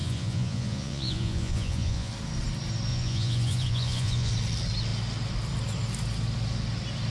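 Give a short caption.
A motor vehicle's engine running steadily at an even pace, a low hum throughout.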